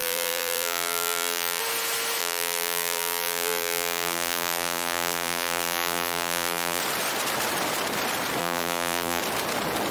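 Motorcycle engine running at high revs under heavy wind rush on the bike-mounted action camera's microphone. The engine note dips slightly about half a second in and fades out around three and a half to four and a half seconds in, leaving a steady rush of wind.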